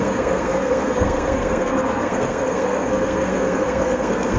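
Steady mechanical hum with a constant mid-pitched tone, running evenly throughout. Two soft low thumps come through it, about a second in and again near the end.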